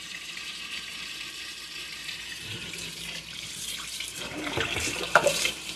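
Kitchen faucet water running into a sink, first from a pull-down sprayer rinsing around the drain, then as a stream over hands, growing louder near the end. A light knock about five seconds in.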